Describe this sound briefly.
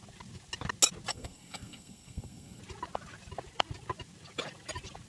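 Wooden spoon stirring pasta salad in a large glass mixing bowl: irregular light clicks and taps of the spoon against the glass.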